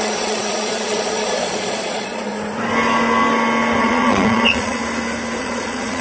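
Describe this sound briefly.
CNC lathe machining aluminium: a steady machine hum under dense cutting noise.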